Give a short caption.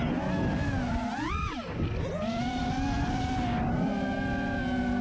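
Brushless motors of a 5-inch FPV freestyle quadcopter whining in flight, the pitch swooping up and down with the throttle.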